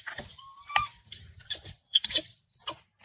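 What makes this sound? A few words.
monkey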